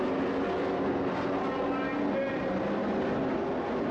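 Several race-truck engines running at speed around the track together, a steady, continuous din of overlapping engine tones that keep shifting in pitch as the trucks go by.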